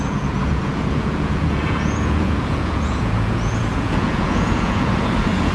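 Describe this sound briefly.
Steady city traffic rumble.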